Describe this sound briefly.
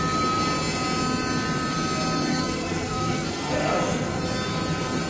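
SINAJET flatbed CNC cutting machine cutting KT foam board: a steady whirring drone with several steady whining tones from its motors.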